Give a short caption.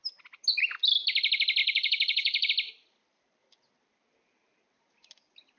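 Songbird-like chirping in short, separate phrases.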